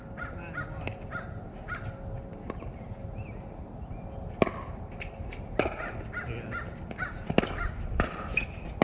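Pickleball rally: paddles striking the plastic ball in a string of sharp pops, irregularly spaced, the loudest about four and a half seconds in.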